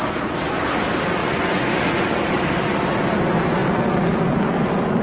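Jet noise from an AMX ground-attack aircraft's single Rolls-Royce Spey turbofan as it flies high overhead: a steady rush that grows slightly louder and lower toward the end.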